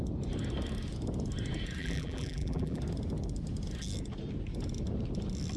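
Wind buffeting the microphone in a steady rumble, with a spinning reel being cranked as line is wound in.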